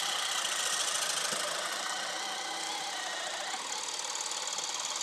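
Makita cordless brushless hammer drill in drill mode on high speed (speed 2) boring a spade bit into a thick pine timber. The motor runs hard and steadily under load as the bit chews through the wood.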